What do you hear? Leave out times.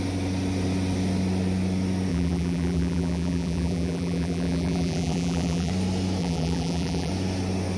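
Steady cabin drone of a propeller aircraft's engine and propeller in cruise, a low even hum.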